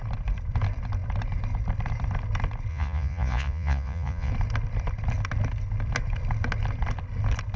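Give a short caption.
Gravel bicycle rolling over a rocky dirt road: a steady low rumble of wind and road vibration on the microphone, with frequent small clicks and rattles as the tyres run over loose stones.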